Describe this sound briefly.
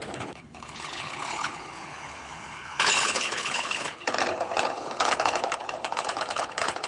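Many billiard balls and other balls rolling and clattering together down plastic tubes and pegboard slopes: a dense, rapid rattle of knocks. It swells into three long waves of clatter, with quieter rattling between them.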